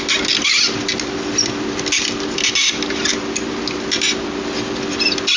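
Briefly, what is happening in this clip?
Plastic Lego pieces clicking, scraping and rattling in short irregular bursts as the arms and gun of a Lego robot are handled and posed, over a steady low hum.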